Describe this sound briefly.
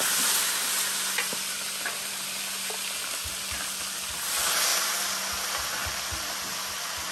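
Guinea fowl pieces browning in a large aluminium pot over a gas burner, sizzling and steaming as a metal spatula stirs them.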